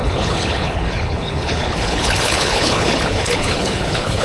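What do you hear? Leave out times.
Steady outdoor noise of wind and water at a seashore.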